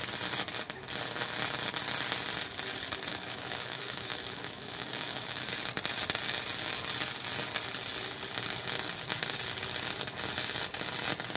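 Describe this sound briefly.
Wire-feed welder's arc crackling and sizzling steadily as a weld bead is run.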